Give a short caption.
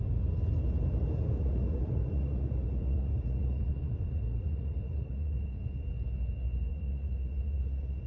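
Cabin noise of an Embraer 175 regional jet rolling out after touchdown.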